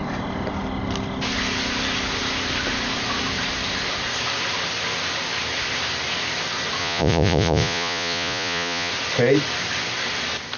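Four quick knocks on a closed interior door about seven seconds in, followed by a short call in a man's voice.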